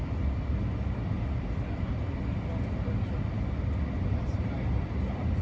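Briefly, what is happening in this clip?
Airliner cabin noise on final approach: a steady rumble of engines and airflow.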